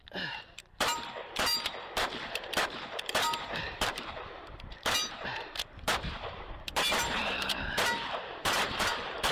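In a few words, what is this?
gunshot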